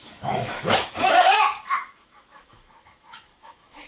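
A dog barking and vocalizing several times in the first two seconds, then only faint sounds.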